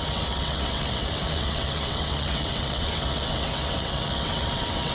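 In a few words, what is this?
diesel engine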